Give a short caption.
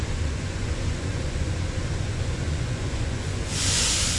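Steady low drone of running machinery in a ship's machinery space.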